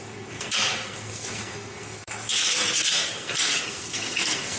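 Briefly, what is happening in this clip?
Leafy tree branches rustling and knocking against a metal wire-mesh grille as they are pushed into place and fastened by hand, with irregular rattles and clinks of the mesh.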